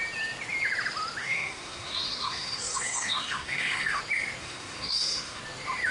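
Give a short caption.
A chorus of small birds chirping: many quick, overlapping calls that sweep down in pitch, over a faint steady high insect drone and the soft hiss of light rain.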